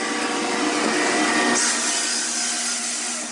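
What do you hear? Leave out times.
Electric joint-cleaning saw with a dust vacuum on its hose, cutting out the saw-cut control joints of a concrete floor to clear the dust from them: a steady motor whine.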